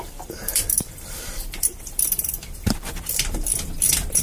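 Scattered light metallic clinks and taps at an irregular pace, with one heavier knock about three seconds in: a small socket drive and wrench being worked against a MerCruiser V8's engine block to reach its drain plug.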